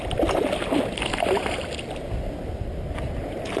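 A hooked rainbow trout thrashing and splashing at the water's surface on the line: a quick run of irregular splashes in the first second and a half, then it goes quieter, with one more small splash near the end.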